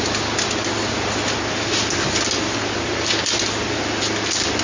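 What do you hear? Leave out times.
Parchment paper rustling under fingers as the edge of a pizza dough is crimped.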